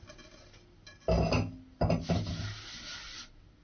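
Hands handling soft, sticky yeast dough over a flour-dusted countertop: a short thump about a second in, then a soft rubbing hiss for about a second and a half.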